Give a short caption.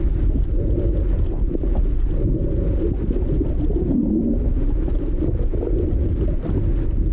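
Muffled underwater sound picked up by an action camera in its waterproof housing: a steady, loud low rumble of moving water, with almost nothing in the higher pitches.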